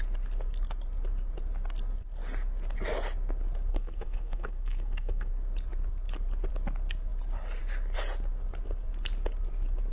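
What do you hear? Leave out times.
Eating sounds from biting into and chewing crisp tart pastry and cream-topped fruit tarts, with many small mouth clicks and a few louder bites. A steady low hum runs underneath.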